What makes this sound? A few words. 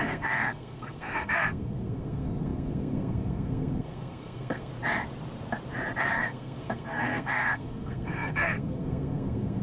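gasping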